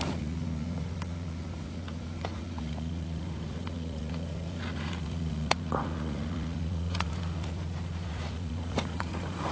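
A vehicle engine idling steadily, with a few scattered sharp clicks and snaps over it.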